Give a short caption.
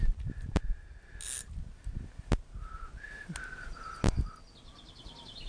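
Small songbirds chirping.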